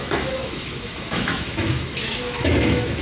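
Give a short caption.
Kitchen clatter: a few sharp knocks and clinks of utensils and metal pans on a steel counter, with voices talking in the background.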